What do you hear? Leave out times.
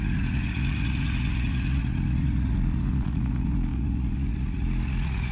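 Yamaha R1's 998 cc inline-four engine, a 2002 model with 77,000 km, ticking over at a steady idle.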